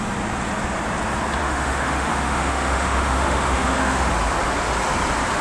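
Road traffic noise from a passing vehicle: a steady rush with a low engine rumble that swells to a peak about three and a half seconds in and then eases off.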